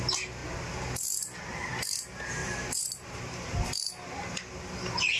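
Socket wrench ratcheting in five short strokes, a little under a second apart, as the nuts on a chainsaw's clutch side cover are tightened.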